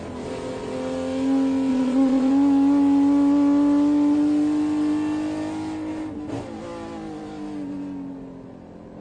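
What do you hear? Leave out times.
Ferrari 250 GTO's V12 engine heard from inside the cockpit, revving up and pulling hard at full throttle several times.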